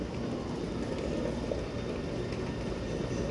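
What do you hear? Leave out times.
Steady rumble and hum of a Taipei Metro C301 train standing at the platform with its doors open, under a faint murmur of passengers.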